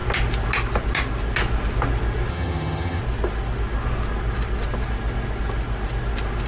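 Sharp light taps on a baitcasting reel's frame as its level-wind line guide pawl is worked out of its cylinder: four in quick succession about 0.4 s apart, then a few fainter clicks. A low steady hum runs underneath.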